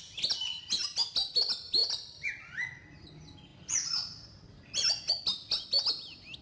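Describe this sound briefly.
Oriental magpie-robin singing: a varied string of clear whistled phrases and chirps, with brief pauses between phrases.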